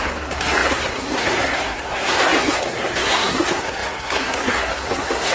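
Footsteps wading through deep floodwater on a road, the water sloshing and splashing with each stride about once a second, with rain falling on the water surface.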